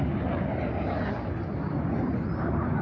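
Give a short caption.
Loud, steady jet roar of a Red Arrows BAE Hawk T1 display jet flying past overhead.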